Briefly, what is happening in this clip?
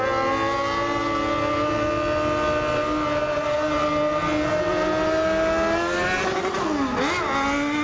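Yamaha XJ6 motorcycle's inline-four engine and exhaust running loud under way, its pitch climbing slowly as the bike accelerates.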